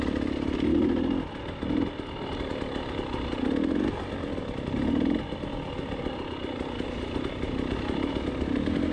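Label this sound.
dirt bike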